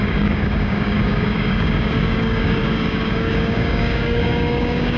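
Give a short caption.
Race car engine running hard under load.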